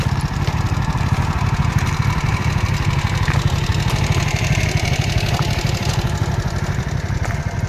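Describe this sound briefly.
Footsteps crunching on loose stony gravel, scattered light ticks, over a steady low rumble.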